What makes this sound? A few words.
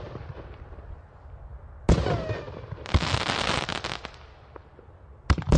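fireworks cake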